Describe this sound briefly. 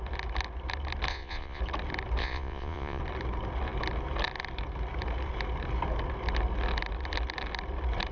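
Riding a bicycle on a paved trail, with wind buffeting the mounted camera's microphone as a steady low rumble. Frequent small rattles and clicks from the bike and the mount come up as it rolls over the pavement.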